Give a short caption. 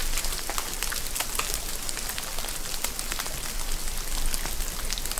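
Bits of snow and ice dropping from snow-laden branches: a light, irregular pattering of many small ticks over a faint hiss.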